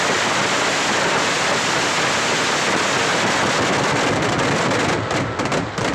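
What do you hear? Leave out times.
Daytime fireworks finale: a dense, unbroken barrage of firecracker explosions at full loudness.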